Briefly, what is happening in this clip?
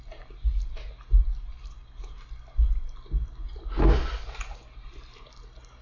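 Close-up eating sounds: noodles slurped and food chewed, with small clicks of chopsticks against ceramic bowls.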